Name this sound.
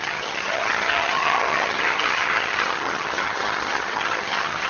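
applause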